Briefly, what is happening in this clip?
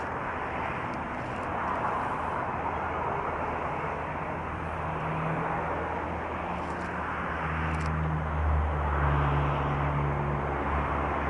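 Highway traffic noise.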